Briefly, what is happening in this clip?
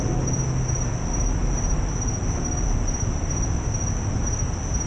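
Night insects trilling steadily, a faint high-pitched pulsing trill that never breaks, over a faint low rumble.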